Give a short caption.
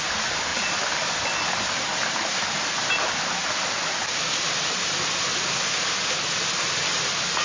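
Steady rushing of a mountain stream running past, with a few light clinks of a metal ladle against an aluminium cooking pot.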